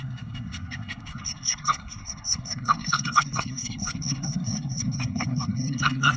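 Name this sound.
puppy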